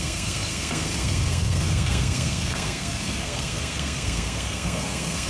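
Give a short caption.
Diesel engine of a road sweeper truck running at low revs.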